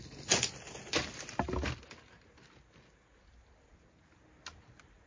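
Footsteps crunching and knocking on beach stones and pebbles for about two seconds, then quiet with a few faint clicks.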